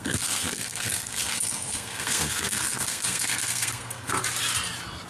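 Rustling with scattered clicks and light knocks, as of things being handled and moved about, with one sharper knock about four seconds in.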